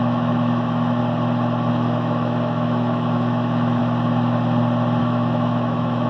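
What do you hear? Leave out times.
Microwave oven running, giving a steady low electrical hum.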